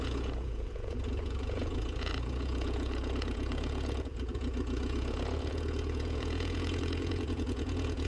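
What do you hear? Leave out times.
Clipped-wing Piper Cub's Continental C-90 four-cylinder air-cooled engine running steadily at low power while the plane taxis.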